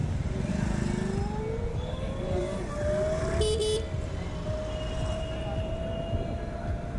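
Street traffic heard from a moving electric scooter: low wind and road rumble, with a whine that rises in pitch over the first few seconds and then holds steady. A vehicle horn toots briefly about three and a half seconds in.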